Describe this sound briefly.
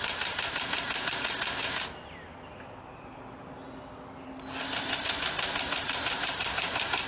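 Powered grease gun pumping grease into a crawler dozer's grease fitting.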